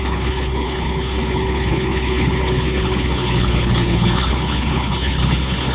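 Kubota M6040SU tractor's four-cylinder diesel engine running steadily under load as it cultivates flooded rice-field mud, a constant drone with no breaks.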